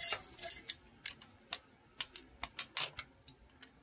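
Light, irregular clicks and clinks of a small metal tool picking at the hard plastic neck joint of a vintage G.I. Joe torso, with its little dog-tag chain rattling. A short scratchy burst at the start, then a dozen or so sharp, uneven clicks.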